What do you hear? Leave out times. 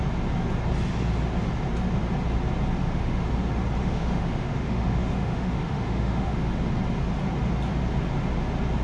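Steady running noise of a JR West 221 series electric train heard from inside the passenger car: an even rumble from the wheels and running gear on the rails.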